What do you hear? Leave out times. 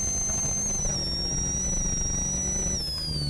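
Ford Sierra RS Cosworth's turbocharged four-cylinder engine at speed, heard from inside the cabin, with a high whine riding over the engine note.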